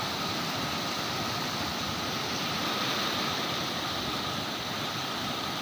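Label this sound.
rushing water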